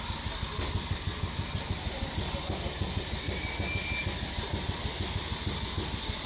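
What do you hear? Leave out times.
An engine running with a fast, even beat of low thumps, with a few sharp clicks over it.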